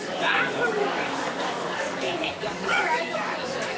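Congregation chatter: many overlapping voices of people greeting one another at once, a steady hubbub of conversation.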